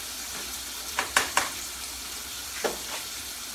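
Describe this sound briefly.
Sweet peppers and vegetables sizzling steadily in oil in a frying pan.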